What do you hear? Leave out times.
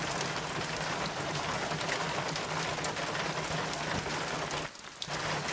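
Steady, dense rain pattering on hard surfaces, with water running off the roof down a metal rain chain.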